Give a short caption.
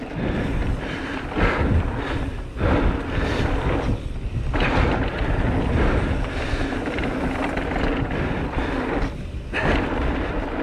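Wind buffeting an action camera's microphone while knobby mountain-bike tyres roll and rattle over a dirt and gravel trail at speed. Several brief lulls break the noise.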